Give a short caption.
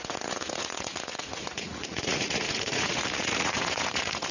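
Firecrackers going off in a dense, continuous barrage of rapid bangs.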